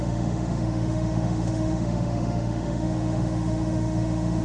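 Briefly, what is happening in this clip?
Mini excavator's engine running steadily with a constant hum while the bucket digs into soil.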